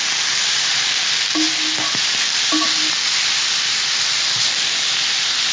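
Oyster mushrooms sautéing in olive oil in a frying pan: a steady sizzle, with a wooden spatula stirring them and a few light knocks against the pan.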